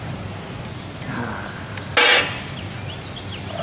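A long-handled hand tool swung down strikes the street pavement once with a loud clank about two seconds in. Faint bird chirps follow.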